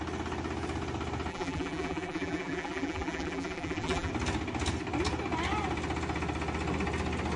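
Diesel engine of a Powertrac Euro 50 tractor running steadily at low speed, with an even low throb.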